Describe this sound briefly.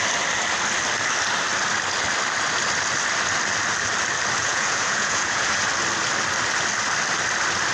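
Steady hiss of rain falling on the surface of a canal, even throughout.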